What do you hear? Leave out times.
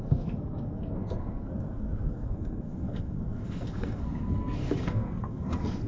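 Water lapping against a small boat's hull with wind buffeting the microphone.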